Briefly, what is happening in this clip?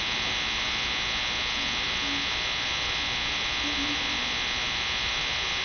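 Steady electrical buzz and hum made of many fine tones, holding one level without a break.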